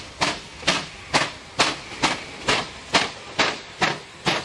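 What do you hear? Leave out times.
Steam locomotive 3801, an NSW 38 class Pacific, working hard under load.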